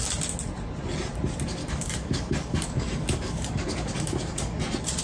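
A Maltipoo puppy panting quietly, with faint scattered clicks.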